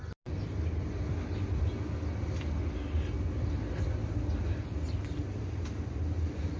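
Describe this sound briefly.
Outdoor ambience recorded on a phone.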